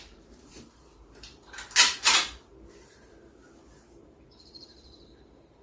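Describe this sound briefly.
Weihrauch HW100 .22 PCP air rifle firing three shots, each a short sharp crack.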